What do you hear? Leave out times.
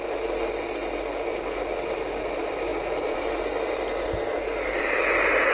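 Yaesu transceiver on 143.625 MHz FM giving out steady hiss from a weak, fading signal, with no voices. The hiss swells and grows louder.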